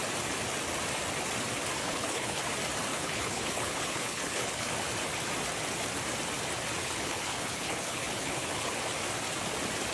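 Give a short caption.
Mountain creek rushing over rocks and small rapids: a steady, even rush of water.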